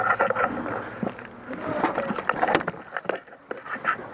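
Footsteps and rustling gear of an airsoft player moving on foot, with scattered sharp clicks and knocks. The loudest is a single sharp knock about two-thirds of the way in.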